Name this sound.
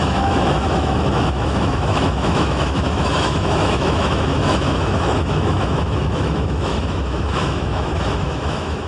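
subway train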